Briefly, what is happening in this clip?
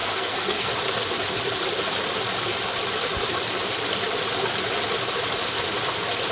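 Steady rush of running water.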